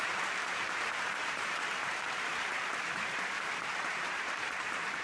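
Audience applauding: a dense patter of many hands clapping, easing off slightly toward the end.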